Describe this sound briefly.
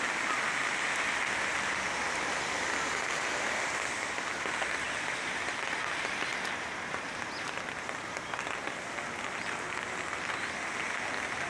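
Steady rain falling, a dense patter of many small drops.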